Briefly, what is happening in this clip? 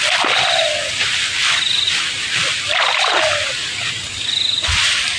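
Thick, tall grass rustling and swishing in a few short bursts as a person wades through it on foot.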